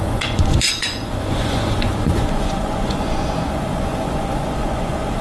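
A few light clinks of china and metal cutlery, the sharpest pair about half a second in, over a steady low room hum that drops out about halfway through.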